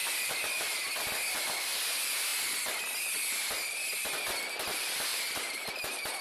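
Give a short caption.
A fireworks barrage going off without a break: dense crackling with many sharp pops and bangs.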